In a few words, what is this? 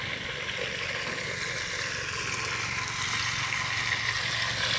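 frying food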